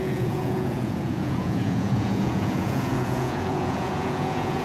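Racing trucks' engines running hard as a pack circles a paved short-track oval: a loud, steady engine drone.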